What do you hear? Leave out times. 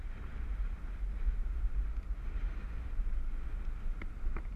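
Wind rumbling over a helmet-mounted GoPro on a moving bicycle, a steady low buffeting, with scattered sharp clicks and rattles throughout.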